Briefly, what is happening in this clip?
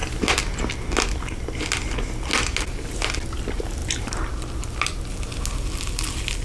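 Mouth sounds of eating an edible hairbrush close to the microphone.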